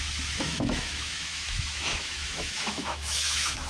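A knife working through a black drum fillet, skinning it back toward the tail on a cutting board: small scraping and tapping sounds, with one sharp knock just under a second in and a brief rustling hiss about three seconds in.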